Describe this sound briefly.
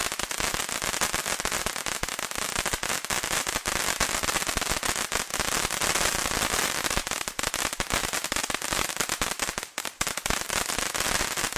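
NICO Feuertonne firework fountain, a three-fountain battery, burning.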